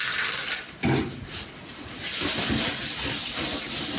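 A short spritz from a plastic trigger spray bottle, then a knock as the bottle is set down on the desk about a second in. After that a paper towel rubs steadily over the CRT monitor's plastic case as it is wiped clean.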